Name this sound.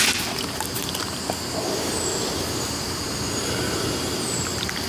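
handling noise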